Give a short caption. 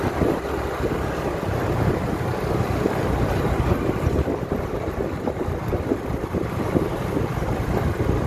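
Steady vehicle running noise on the road with wind buffeting the microphone.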